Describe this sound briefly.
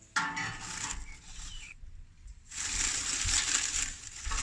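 Crumpled paper crinkling and rustling as it is stuffed by hand into the firebox of a small steel wood stove, in three bursts.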